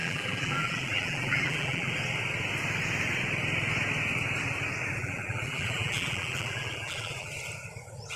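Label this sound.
vehicle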